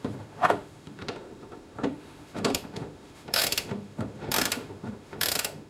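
Socket wrench ratcheting in short strokes, roughly one a second, as a 15 mm nut is turned on the axle of a skateboard wheel used as a friction-drive roller.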